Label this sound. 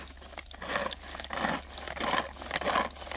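food chopper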